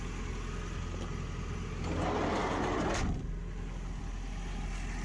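Sliding side door of a 1991 Toyota Liteace van rolling along its track and shutting with a sharp knock about two and a half seconds in, over a steady low hum.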